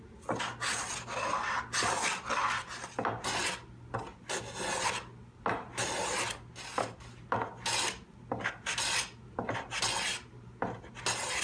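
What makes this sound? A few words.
hand plane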